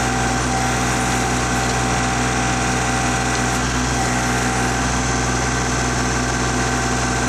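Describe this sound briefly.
Kubota L3901 compact tractor's diesel engine running steadily as its BH77 backhoe digs a trench, a constant drone with a steady tone through it.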